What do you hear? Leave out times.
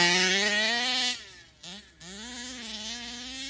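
HPI Baja 5B petrol RC buggy's small two-stroke engine, geared 19/55, revving hard in repeated bursts of throttle, its pitch climbing and falling with each run.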